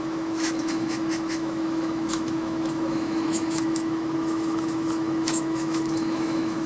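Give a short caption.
Watercolour brush used dry, scratching across textured watercolour paper in clusters of short strokes, over a steady faint hum.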